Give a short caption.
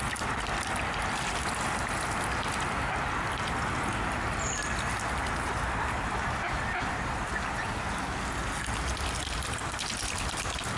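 Juvenile mute swans feeding on floating dandelion greens: bills dabbling in the water and pulling at the leaves, with many scattered small clicks and splashes and a few brief high squeaks, over a steady low background hum.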